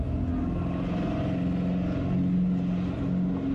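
A car engine running at a steady idle close by, loud and even.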